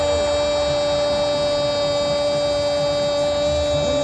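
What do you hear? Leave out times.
A steady pitched hum, held unchanged at one pitch with faint overtones above it.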